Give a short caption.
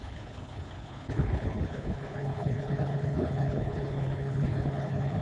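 A 1993 Mercury 25 hp two-cylinder two-stroke outboard runs at idle.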